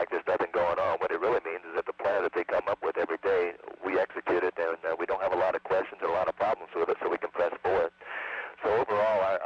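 A man speaking continuously over a narrow-band space-to-ground radio link, with a steady low hum beneath the voice.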